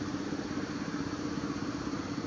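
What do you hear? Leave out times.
PKP Intercity EP07 electric locomotive drawing a passenger train slowly into a station, with a steady low hum that grows a little louder as it nears.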